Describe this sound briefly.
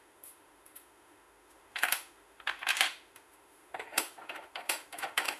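Screwdriver working the screws out of a rice grinder's plastic base: long runs of rapid clicking.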